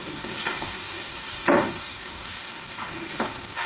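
Pork, chilies and spices frying gently in a wok, a faint steady sizzle. About one and a half seconds in comes one sharp knock, much louder than the sizzle.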